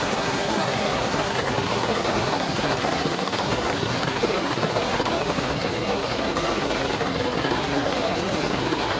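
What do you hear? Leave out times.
Cessna 205 rolling along the runway, heard from a camera under its belly: a steady, even rush of airflow and engine noise with no clear engine note, mostly wind on the microphone.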